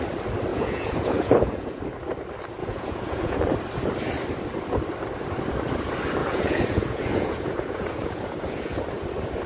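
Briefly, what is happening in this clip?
Wind rushing over the microphone of a moving motorcycle.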